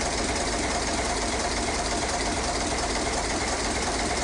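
Steady mechanical running noise like a motor or engine, with a fine rapid rattle and a low drone, unchanging in level.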